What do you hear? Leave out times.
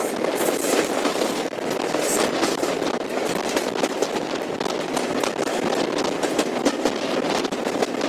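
Class 37 diesel locomotive D6700 hauling a train, its English Electric V12 engine running steadily under the rumble and clatter of wheels on the rails, heard from an open carriage window just behind it.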